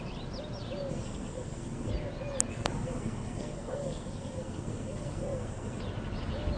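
A dove cooing softly over and over in short repeated phrases, with faint chirps of small birds and one sharp click a little under two and a half seconds in.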